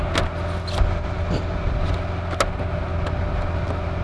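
A car engine idling steadily with a low hum, with a few light taps as a paper L-plate is pressed onto the car's bonnet.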